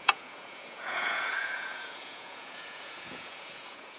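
A sharp click, then about a second in a breathy exhale lasting about a second, over a faint steady outdoor hiss.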